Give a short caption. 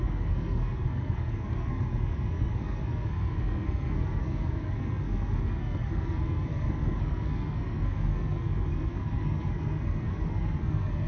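Car driving on a snowy, slushy road, heard from inside the cabin: a steady low rumble of tyres and engine.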